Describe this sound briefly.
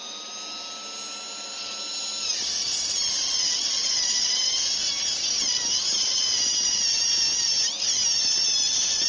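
Handheld electric power tool working steel. Its motor spins up with a whine.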